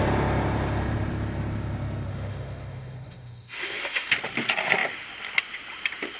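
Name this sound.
vehicle engine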